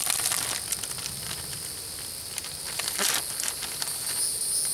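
Plastic zipper bag crinkling and clicking as fish fillets are put in and it is pressed shut, mostly in the first second, with one brief louder rustle about three seconds in. A steady high insect buzz runs underneath.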